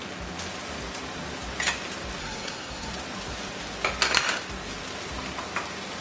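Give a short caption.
Fried rice sizzling steadily in a hot wok, with a few short clicks and scrapes of utensils as it is stirred and spice is added.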